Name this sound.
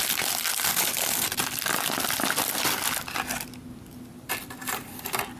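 food pouch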